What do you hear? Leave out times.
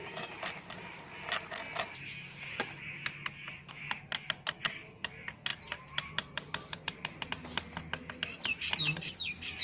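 Small birds chirping and calling, with scattered light clicks and taps of metal engine parts being handled.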